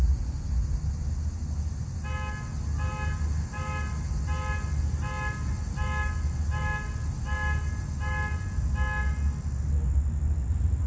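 A horn beeping in a steady series of about ten short, evenly spaced blasts, a little over one a second, starting about two seconds in and stopping shortly before the end, over a constant low rumble.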